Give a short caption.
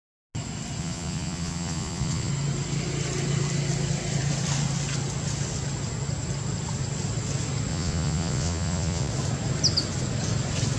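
Outdoor ambience: a steady low rumble under a constant thin high-pitched whine.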